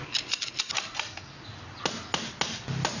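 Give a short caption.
Hammer blows on a long drift pushed through a motorcycle's steering head tube, knocking out the lower steering-head bearing race. The sharp metal strikes come in irregular clusters, about twenty in all.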